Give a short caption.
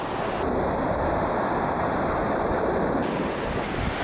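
Surf breaking on a sandy beach.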